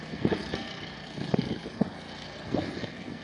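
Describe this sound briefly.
Engine of a Borus SCOUT-Pro XL tracked amphibious all-terrain vehicle running steadily.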